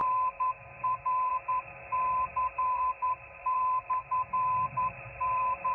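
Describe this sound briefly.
Morse code from the 10-metre amateur radio beacon K6FRC/B, received on an Icom transceiver's speaker: a keyed tone of about 1 kHz sending short and long elements in groups that spell "6FRC/B", over steady receiver hiss.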